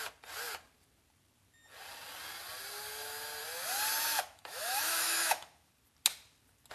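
Cordless drill boring out a stripped screw hole in a plastic RC car part to take a steel thread insert. It runs in several separate bursts, its motor whine rising in pitch each time it speeds up, with a sharp click between runs.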